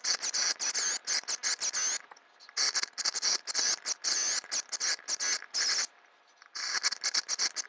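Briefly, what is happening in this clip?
Cordless drill with a 25/64-inch (9.92 mm) bit enlarging tuner holes in a wooden guitar headstock.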